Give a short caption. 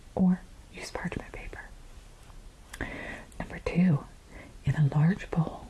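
A woman's soft, whispery voice reading a baking recipe aloud, step by step.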